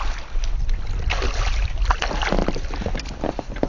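A hooked smallmouth bass splashing and thrashing at the water's surface, in short irregular splashes over a steady low rumble of wind on the microphone.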